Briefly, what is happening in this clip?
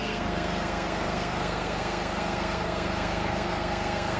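Automated multi-needle quilting and cutting line for blankets running: a steady mechanical hum with several steady tones.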